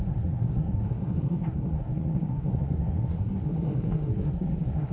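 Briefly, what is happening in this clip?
Cruiser motorcycle engine running at low, steady revs while the bike is ridden slowly, weaving between markers.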